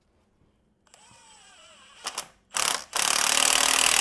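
Cordless impact driver tightening the exhaust clamp bolt: the motor whines with a sliding pitch as the socket spins, then a short blip, then from about three seconds in it hammers loudly and continuously as the bolt seats.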